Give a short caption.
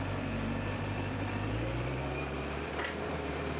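Telehandler engine running steadily while the boom and pallet forks are worked.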